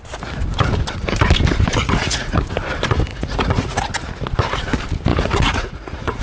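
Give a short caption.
Basketball dribbled on an outdoor hard court.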